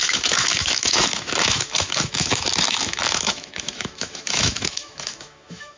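Foil Goddess Story NS11 booster pack being torn open and crinkled by hand: a dense, irregular crackle of the wrapper that dies away about four and a half seconds in.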